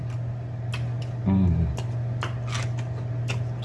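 Close-up eating sounds of a person chewing food: scattered sharp, wet lip smacks and mouth clicks, with a short hummed 'mm' about one and a half seconds in, over a steady low hum.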